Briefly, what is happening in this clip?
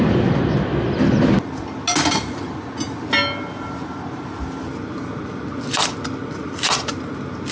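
Kitchen knife chopping through a head of napa cabbage onto a wooden cutting board.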